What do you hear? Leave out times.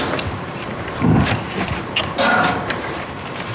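Scattered knocks and clatters of household activity, with a few brief voice sounds in between.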